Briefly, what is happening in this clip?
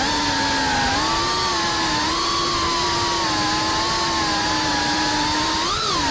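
Whine of a GEPRC CineLog35 ducted FPV cinewhoop's brushless motors and propellers, heard through the onboard camera, rising and falling in pitch with the throttle.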